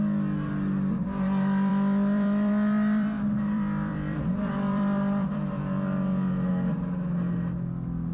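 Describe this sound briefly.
Inside the cabin of a Honda Civic EK4, its naturally aspirated four-cylinder VTEC engine is running hard at highway speed under a haze of road noise. The revs rise and fall with the throttle.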